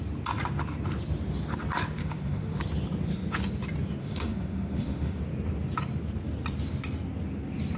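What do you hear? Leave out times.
Hard plastic clicks and knocks of a three-phase magnetic contactor being reassembled by hand, its housing and contact block pressed and fitted back together. The clicks are scattered.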